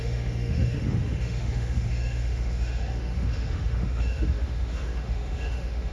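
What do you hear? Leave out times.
Passenger coaches of a train rolling past, their wheels and trucks rumbling on the rails over a steady low drone.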